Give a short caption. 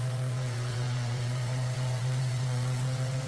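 Two-stroke petrol chainsaw held at full throttle, running steadily as it cuts along a wooden frame in a wall opening.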